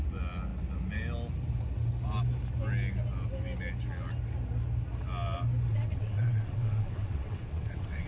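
A boat's engine running steadily at idle, a continuous low hum, with people's voices talking indistinctly over it.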